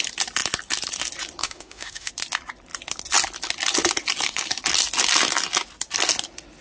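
Pokémon Shining Fates booster pack's foil wrapper being torn open and crinkled by hand: a dense, uneven stream of sharp crackles and rips, loudest a little under three and a half seconds in.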